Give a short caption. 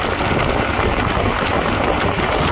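Wind buffeting the microphone on a moving motorbike, over the steady hum of its small engine and tyre noise.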